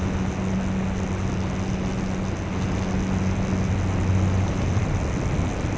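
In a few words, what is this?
RC plane motor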